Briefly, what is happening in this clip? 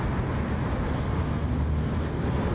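Heavy diesel lorries and cars passing close by on a main road: a loud, steady low engine drone with tyre and road noise as one truck follows another.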